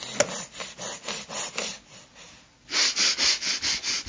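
A baby making her huffing noise: a string of short, breathy huffs of air. They come irregularly at first, then quicken into a fast run of about five a second just past the middle.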